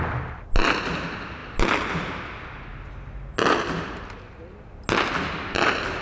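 Five .22 rimfire smallbore target rifle shots fired by competitors on the range, irregularly spaced, each a sharp crack with a short echoing tail.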